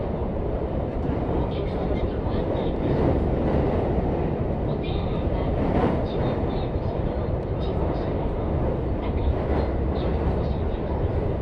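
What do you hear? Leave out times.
Running noise of a JR 223 series electric train at speed, heard from inside the car: a steady rumble with clicks from the rails as it crosses a steel truss bridge.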